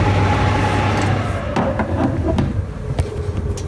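Escea gas fireplace just switched off, its fan hum sliding down in pitch as it winds down. A few sharp clicks come in the second half.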